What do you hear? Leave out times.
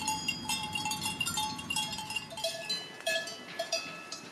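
Neck bells on grazing goats and sheep jingling and tinkling.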